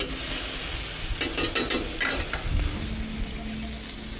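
Cherry tomatoes, shallots and chili sizzling on a hot stainless-steel teppanyaki plate, with a metal spatula scraping and clacking on the plate as the mix is stirred. The clacks come in a quick cluster about one and a half to two and a half seconds in.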